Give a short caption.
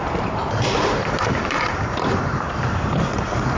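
Skateboard wheels rolling over concrete, with a series of sharp clacks from the board landing and hitting the ground.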